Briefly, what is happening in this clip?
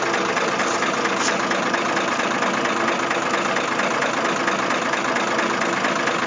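An engine idling steadily, with an even hum that does not change.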